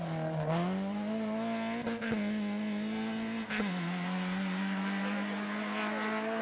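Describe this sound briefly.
Rally cars at full throttle on a tarmac special stage: an engine revving hard and falling back again and again through quick gear changes as the car brakes and accelerates past.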